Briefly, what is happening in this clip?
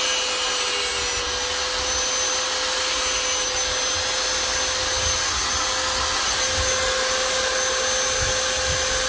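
A small electric power tool running continuously: a steady motor whine that dips slightly in pitch a few times, over a rough rasping noise.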